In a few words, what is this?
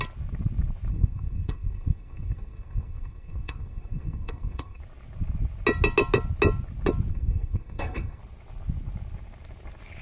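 spoon and pot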